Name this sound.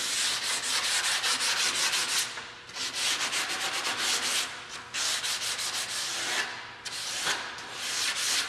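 sandpaper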